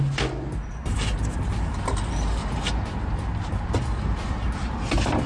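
Drywall being cut and handled: two sharp cracks in the first half-second, then a few light knocks and a short cluster of clicks about five seconds in, over a steady low rumble.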